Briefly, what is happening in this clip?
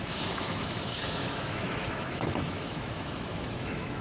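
Hot, freshly cast lead hissing and sizzling against a wet mould.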